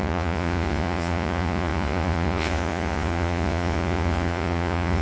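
Stationary 381 series electric train at the platform, its onboard equipment running with a steady low hum. A single sharp click comes about two and a half seconds in.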